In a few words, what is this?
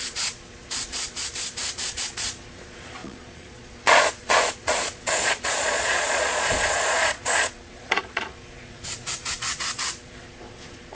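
airbrush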